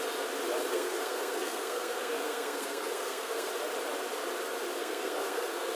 Bees buzzing around tree
As I walked underneath this tree this morning, I had to go back to capture this incredible sound of countless bees buzzing around the tree's blossoms...
spring, buzzing, insects, flowers, field-recording, Bees, garden